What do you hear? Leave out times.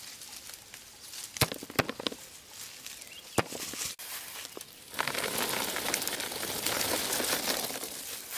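Harvested honey apples being handled in baskets: a few sharp knocks.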